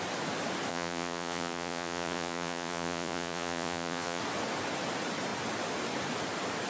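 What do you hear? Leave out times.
Steady, even rushing noise like running water or hiss.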